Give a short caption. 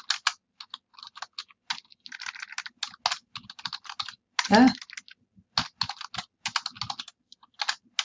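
Typing on a computer keyboard: a steady run of key clicks at an uneven pace as a search query is entered.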